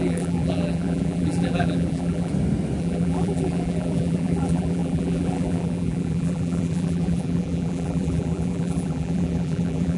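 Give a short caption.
A city bus heard from inside the cabin while it drives: a steady low engine and road rumble.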